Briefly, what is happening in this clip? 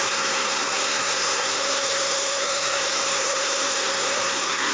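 Hoover FloorMate Edge hard-floor wet cleaner running continuously: its suction motor gives a steady rushing noise with a constant whine as it scrubs and sucks dirty water off a tile floor.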